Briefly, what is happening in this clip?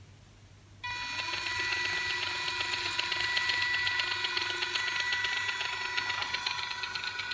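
Small electric motor driving a DIY camera slider through a pulley and toothed belt.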